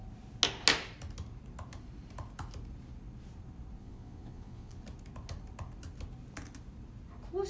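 Fingers tapping on and handling a smartphone held close to the microphone: scattered light clicks, like typing a search, with two louder knocks about half a second in.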